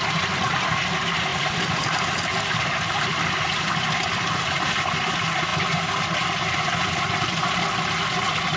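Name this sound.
running water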